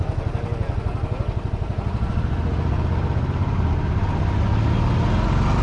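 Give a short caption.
Motorcycle engine running under way.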